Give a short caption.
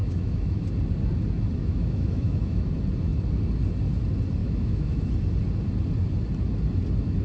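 Steady low rumble of an Airbus airliner's cabin on final approach: engine and airflow noise heard from inside the cabin, even and unbroken throughout.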